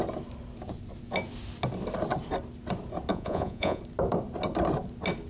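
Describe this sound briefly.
Adjustable wrench working a steel fitting on a paint sprayer's displacement pump.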